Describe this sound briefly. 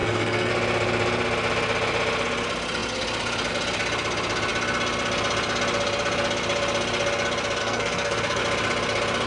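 Scroll saw running steadily as its reciprocating blade cuts through a thick block of hard plum wood.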